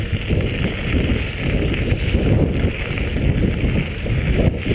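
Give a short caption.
Wind buffeting the camera microphone and a mountain bike's tyres rumbling over a rocky dirt trail on a descent.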